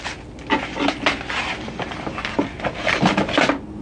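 Wig packaging being handled and turned over: irregular rustling and crinkling with small clicks, a little louder near the end.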